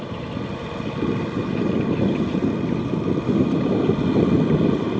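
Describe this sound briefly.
Tractor engine running under load.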